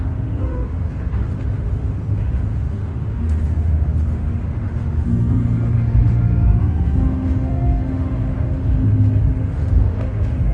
Insel der Jugend, Berlin, Deutschland - at the river Spree, weekend city hum
at the river Spree bank, Insel der Jugend (youth island). city hum, party boats, light waves. a typical summer weekend ambience river side. actually not very pleasant.
(Sony PCM D50, DPA4060)
18 July 2015, 22:40